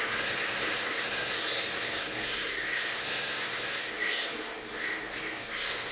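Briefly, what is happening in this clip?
Electric motor of a Tamiya TT-01D radio-controlled drift car whining.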